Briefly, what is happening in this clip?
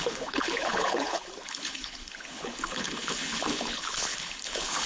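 Kayak paddling: a double-bladed paddle dipping into calm lake water and pulling through it, with splashes and drips.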